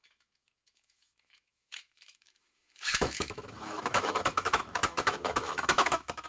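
Beyblade Burst spinning tops launched into a plastic stadium about two and a half seconds in, then clashing and rattling rapidly against each other and the stadium walls. Near the end a single top whirs on, its pitch wavering.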